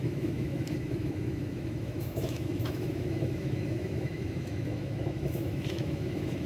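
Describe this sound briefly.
Passenger coaches of a long-distance train rolling past close by: a steady rumble of steel wheels on rail with scattered sharp clacks.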